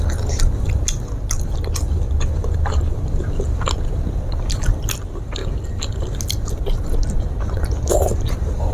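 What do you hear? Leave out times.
Close-miked chewing with many scattered crisp crunches, as crispy fried chicken and raw vegetables are bitten and chewed, over a steady low hum.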